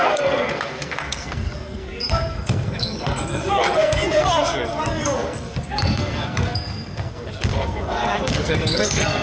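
A basketball bouncing on a gym's wooden floor during play, irregular sharp knocks echoing in the hall, with players' and spectators' voices calling out over it.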